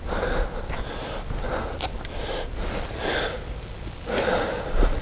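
A person moving about close by: soft rustles about once a second, with a sharp click about two seconds in and a short tick near the end.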